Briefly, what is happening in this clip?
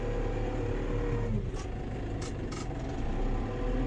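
Case Farmall 75 C tractor's diesel engine running under load, heard from inside the cab, its pitch rising and falling several times while the front loader works with a round bale on the bale fork. Occasional sharp knocks and rattles sound over it.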